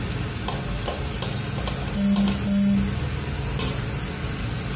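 Two short buzzes back to back about two seconds in, each a low steady hum with a hiss above it, over faint scattered clicks and ticks.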